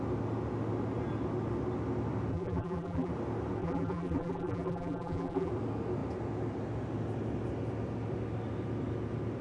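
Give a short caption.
Steady, loud engine and air noise inside a jet airliner's cabin in flight, with a constant low hum.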